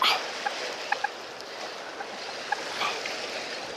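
Steady wash of the sea at a harbour shore, with a brief sharp swish about a quarter second in.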